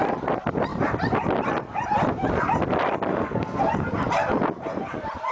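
Several dogs barking and yipping in rapid, overlapping bursts, with no break.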